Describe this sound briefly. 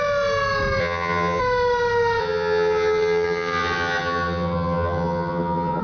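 Fire truck sirens sounding together.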